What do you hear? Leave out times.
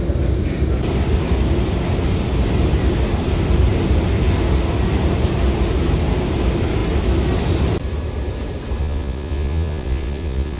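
Steady low rumble with a hiss over it, no distinct events.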